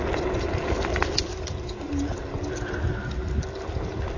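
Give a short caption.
Varla Eagle One electric scooter riding over a rough path: wind and tire rumble on the microphone with a faint steady hum from the motor, and scattered light clicks and rattles from the scooter over bumps.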